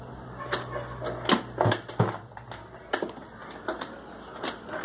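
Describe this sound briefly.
Unboxing handling noise from a cardboard box and the hard plastic carry case of a mini grinder kit. There are irregular knocks and taps as the box is turned and set down, and scraping rustles as the case slides out of the box.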